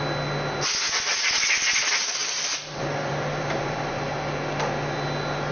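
Compressed-air blow gun hissing in one blast of about two seconds, starting about half a second in and cutting off suddenly, as it blows chips and coolant off a freshly turned part in a CNC lathe chuck. A steady low machine hum runs underneath.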